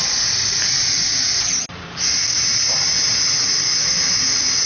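TIG welding arc on a stainless steel nozzle, run without filler rod: a steady high hiss that breaks off briefly about one and a half seconds in. The arc is heating one side of the weld so that it shrinks and straightens a tilted ferrule.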